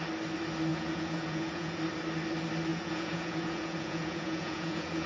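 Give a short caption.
Pulsed DC TIG welding arc from a MultiPro TIG315AD inverter welder, a steady hiss and buzz over the hum of the machine and its water cooler.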